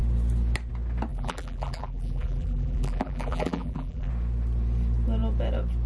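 A steady low hum with a few short sharp clicks and taps as spice shakers are shaken and handled over pizzas on a metal pan.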